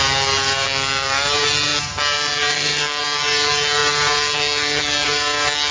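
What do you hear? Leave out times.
A 3-million-volt Tesla coil firing long arcs into the air: a loud, steady, pitched buzzing crackle.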